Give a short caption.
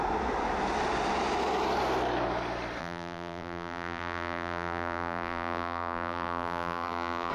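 Airliner engines running loud and steady.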